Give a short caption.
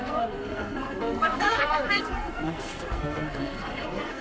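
Several people talking at once, in Khmer: overlapping conversation and chatter among a close crowd.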